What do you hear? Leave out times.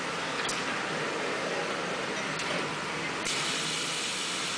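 Ultrasonic packaging welding machine running with a steady mechanical hum and hiss.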